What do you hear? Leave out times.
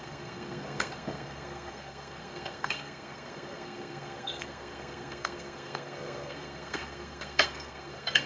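Fork and spoon clinking and scraping on a plate while eating, in scattered taps.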